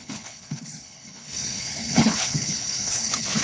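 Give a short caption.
Steady hissing from a portable gas stove heating a pot of instant noodles, over a constant high chorus of night insects, with a few low knocks from the pot.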